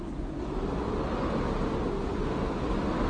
wind draft loop 1
An indoor recording of a strong wind/draft blowing through the window/door gaps, edited to loop seamlessly.
air, airflow, ambience, blow, current, door, draft, gap, gust, home, house, household, loop, nature, storm, strong, weather, wind, window